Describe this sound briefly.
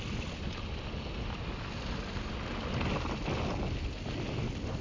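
Wind buffeting an action camera's microphone while an Ibis Ripmo AF mountain bike rolls fast down a dirt and gravel trail, its tyres rumbling over the ground. The noise is loud and steady throughout.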